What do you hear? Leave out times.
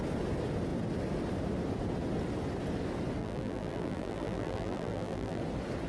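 Ocean surf.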